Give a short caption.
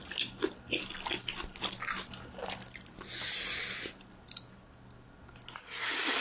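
Close-miked eating sounds.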